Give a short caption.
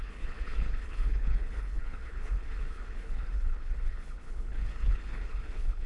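Wind buffeting a moving camera's microphone during a downhill run on a groomed ski slope, a steady low rumble, with the even scraping hiss of edges sliding over packed snow.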